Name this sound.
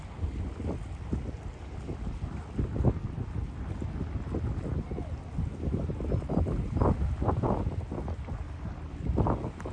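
wind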